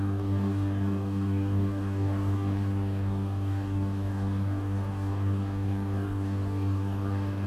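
Tiller-steered outboard motor on a small fishing boat running under way at a steady speed, its pitch holding even.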